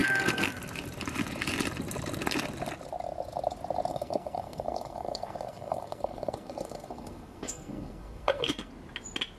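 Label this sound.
rooster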